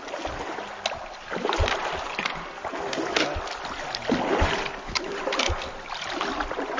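People wading through a shallow river, feet and trekking poles splashing irregularly in the water over the steady rush of the current.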